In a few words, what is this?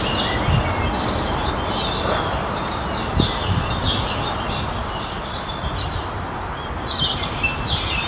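birds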